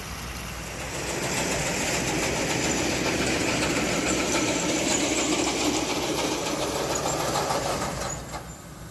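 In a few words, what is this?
combine harvester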